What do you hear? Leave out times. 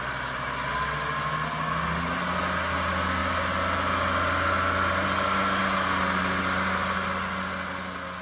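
Taylor marina forklift's engine running as it drives with a boat on its forks.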